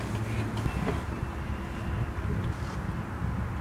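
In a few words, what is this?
hose fitting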